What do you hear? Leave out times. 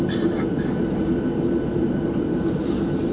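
Steady cabin rumble of a Boeing 737-700 taxiing, its CFM56-7 jet engines at idle, heard from inside the passenger cabin.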